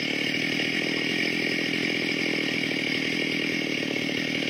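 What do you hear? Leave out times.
Petrol chainsaw running at high revs, cutting through a log.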